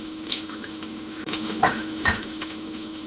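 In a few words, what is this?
frying food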